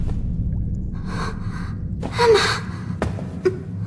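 A person gasping: three breathy gasps, the third the loudest with a short voiced catch in it, over a steady low hum. Two sharp taps follow near the end.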